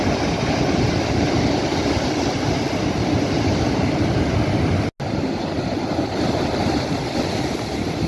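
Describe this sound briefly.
Heavy ocean surf breaking and foaming white water rushing in, a continuous, loud rushing noise.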